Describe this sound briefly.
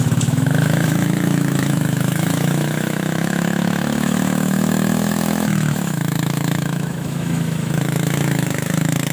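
Motorcycle engine running as the bike is ridden, its pitch dipping and climbing again several times with the throttle.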